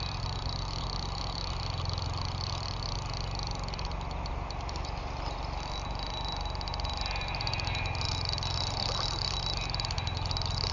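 Outdoor ambience: a steady high chirring chorus of small creatures, with a low rumble underneath.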